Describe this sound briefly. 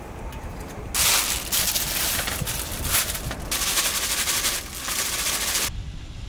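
Camp-cooking gear being handled on a wooden counter: scattered clicks, knocks and scrapes. Two stretches of steady hissing come later.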